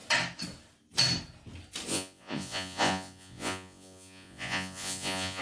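Irregular knocks and clatter of a bicycle being lifted and set onto a camper's bike rack, metal frame and rack parts bumping together.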